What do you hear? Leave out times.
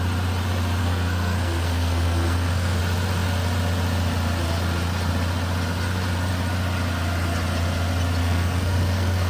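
Heavy construction machine's diesel engine running steadily.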